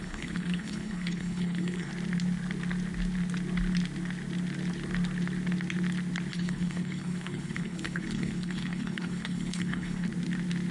Kildonan Bay, Isle of Eigg - Pistol Shrimp, Outboard Motor & Flushing Toilet
Recorded with an Aquarian Audio H2a hydrophone and a Sound Devices MixPre-3
UK